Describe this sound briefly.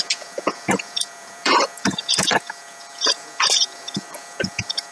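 Cats scrambling over fabric and wood: scattered light knocks, taps and claw scrapes.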